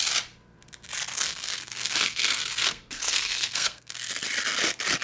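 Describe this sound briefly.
Sanding disc peeled off the hook-and-loop pad of a Bosch random orbit sander, a crackly ripping tear repeated several times with short pauses between. The pad's hooks still grip firmly the whole way across.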